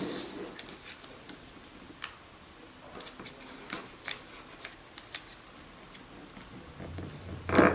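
Origami paper being folded and creased by hand: faint rustling with scattered crisp clicks as the flaps are pressed flat. There is a brief rustle at the start and a louder crinkle near the end.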